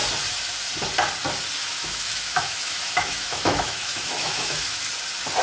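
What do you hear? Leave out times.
Diced guanciale and cherry tomatoes sizzling in a frying pan while a wooden spoon stirs them, with a steady hiss and many sharp taps of the spoon and pan.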